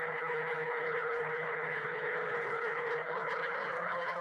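Quadcopter's electric motors and propellers whining steadily, heard from the camera on board; the pitch sags slightly about three seconds in and climbs back near the end.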